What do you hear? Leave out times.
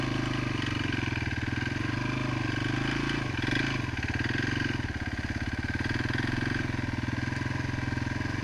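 1993 Yamaha XT350's single-cylinder four-stroke engine running steadily as the dirt bike is ridden.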